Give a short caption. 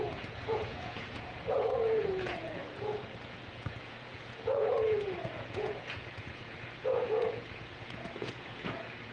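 A dog barking in four short bouts, each call falling in pitch, over a faint steady hum.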